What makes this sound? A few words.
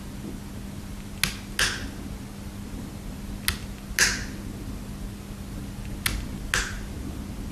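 light switch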